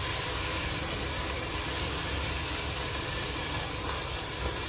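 Tomatoes frying in oil and spices in a pot, sizzling steadily as they are stirred with a wooden spatula, over a steady low rumble.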